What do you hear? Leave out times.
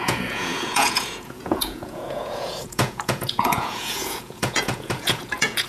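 Metal spoons and forks clinking and scraping against ceramic plates and bowls while eating.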